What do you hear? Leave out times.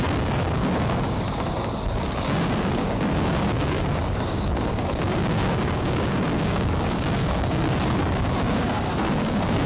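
Dense, unbroken barrage of aerial firework shells bursting in quick succession during a castillo fireworks display, so loud that the recording stays near full level.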